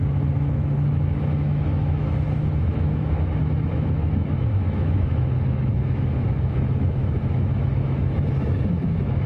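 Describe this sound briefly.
Car driving: a steady engine hum with road noise.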